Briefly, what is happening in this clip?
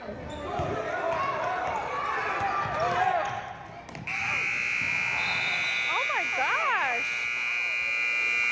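Basketball dribbled on a hardwood gym floor amid crowd voices.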